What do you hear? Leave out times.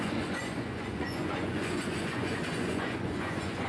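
Freight cars of a long mixed freight train (hoppers, gondolas and covered hoppers) rolling past close by.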